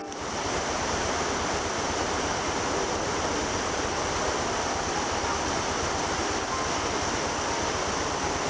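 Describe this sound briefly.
Water rushing over and through a canal lock gate into the lock chamber as the lock fills, a loud steady roar.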